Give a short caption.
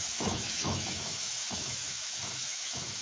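Split chickpeas sizzling steadily as they fry in ghee with onion, while a silicone spatula stirs and scrapes them around a metal pot.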